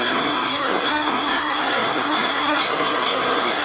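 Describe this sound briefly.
Steady hum of running bottle-handling machinery on a glass-bottle sterilizer line: a constant low drone and a high whine over an even hiss.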